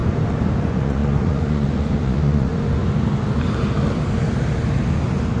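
Wind buffeting a phone's microphone while walking: a steady low rumble, with a faint steady hum beneath it.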